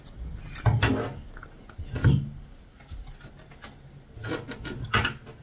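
Tarot cards being handled and shuffled: a few soft card taps and rustles, the sharpest about two seconds in.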